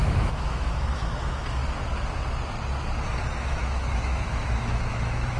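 Steady low rumble of road traffic, with a low, even hum joining about four and a half seconds in.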